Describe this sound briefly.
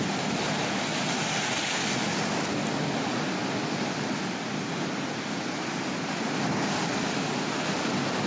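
Lake waves breaking and washing against a rocky shore in a steady surf.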